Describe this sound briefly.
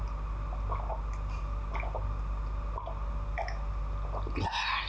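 A person gulping water from a glass close to the microphone: small wet swallowing clicks and drips over a steady low hum.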